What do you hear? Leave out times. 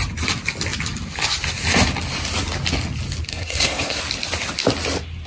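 Paper packaging rustling and crinkling as it is handled, with a few light knocks.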